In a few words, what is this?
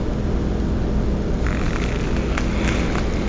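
swab rubbing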